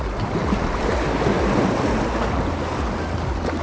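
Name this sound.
sea waves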